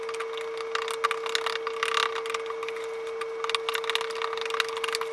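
A metal utensil stirring and pressing a thin mung bean flour batter in a plastic bowl: quick clicks and scrapes against the bowl in irregular flurries as lumps of flour are worked out, over a steady faint hum.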